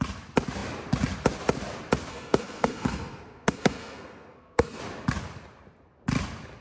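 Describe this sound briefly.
Consumer aerial fireworks bursting overhead in quick succession: a rapid string of sharp bangs, each trailing off in a fading echo.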